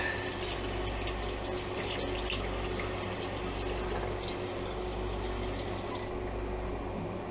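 Water running from a bathroom tap into a sink with small splashes, starting just after the start and shutting off about six seconds in. A steady low hum runs underneath.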